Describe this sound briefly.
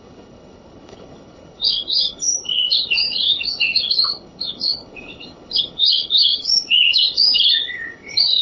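Small birds chirping and twittering in short, high phrases.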